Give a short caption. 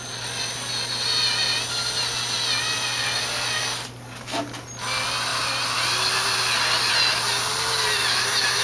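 Cordless drill boring a hole through the thin aluminium wall of a screen door closer's cylinder. There are a few sharp clicks first.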